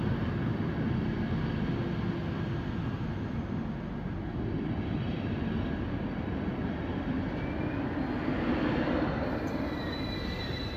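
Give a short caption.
Passenger coaches rolling slowly past on the rails as the train pulls into a station.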